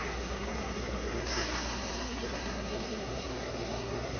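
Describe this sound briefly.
Air compressors on the tender of a D52 steam locomotive running with a steady, pulsing hum while the locomotive moves slowly on compressed air instead of steam.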